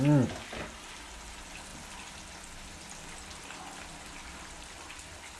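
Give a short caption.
Seasoned barracuda slices shallow-frying in hot oil in a frying pan, a steady sizzle with fine crackling.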